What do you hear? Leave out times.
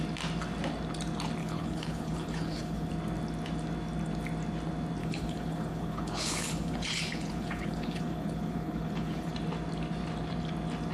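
A person slurping and chewing khanom jeen rice noodles in a wet curry sauce: soft wet mouth sounds and small clicks.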